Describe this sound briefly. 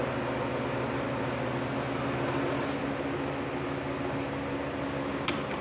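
Small rice-milling machine running steadily while milling rice: a constant mechanical drone with a steady hum that does not change pitch.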